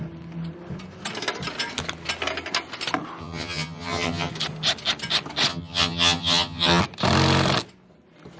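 Hand work on cable hardware: a run of rapid mechanical clicks and ratcheting, then a loud whirring burst of under a second about seven seconds in.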